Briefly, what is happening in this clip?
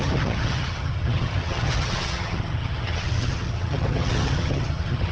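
Heavy wind buffeting on the microphone, mixed with the wash and irregular slaps of choppy sea water against the hull of a small aluminium boat.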